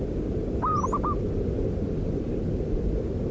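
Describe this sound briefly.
Zebra dove cooing.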